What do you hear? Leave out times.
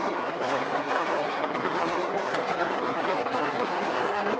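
Christy 7186 FC hovercraft, with its 160 hp thrust engine and 26 hp lift engine, running at speed as a steady, noisy drone, mixed with strong gusty wind buffeting the microphone.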